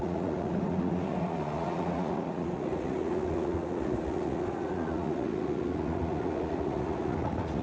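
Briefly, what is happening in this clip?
Interior of an ALe 801/940 electric railcar running at speed: a steady rumble of wheels on rail with a constant humming tone and an occasional knock over the rail joints.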